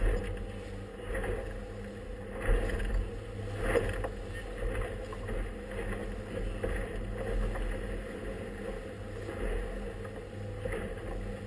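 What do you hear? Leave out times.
Small inflatable motorboat running through choppy water: a steady engine drone.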